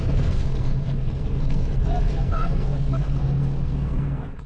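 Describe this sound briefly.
Engine and road noise inside the cabin of a moving bus: a loud, steady rumble with a low drone.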